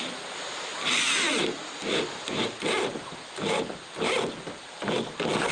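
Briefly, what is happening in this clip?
Power drill running in short repeated bursts, its pitch rising with each spin-up, driving screws into corrugated iron roofing.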